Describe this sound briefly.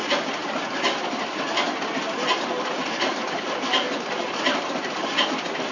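Large vintage Dutch-made stationary diesel engine running slowly.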